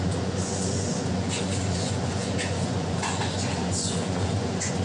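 A steady low mechanical hum with a few short, light clinks and taps of cooking utensils against a pan on the stove.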